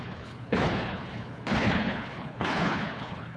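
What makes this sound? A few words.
thud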